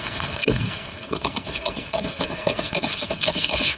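Scissors cutting through folded paper pattern in a series of short, crisp snips, with the paper rustling and sliding under the hand that holds it flat. The snips come closer together from about halfway in.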